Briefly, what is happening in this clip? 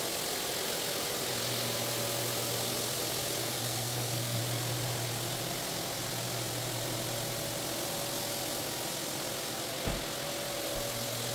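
Rotary floor buffer screening a hardwood floor, its motor running with a steady hum that swells and eases slightly as the machine is swung, over the hiss of its attached dust-extraction vacuum.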